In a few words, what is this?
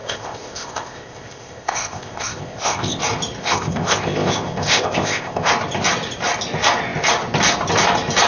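ratchet wrench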